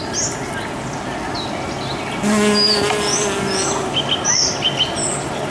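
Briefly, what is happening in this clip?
Honey bee buzzing in flight close by, in three short passes.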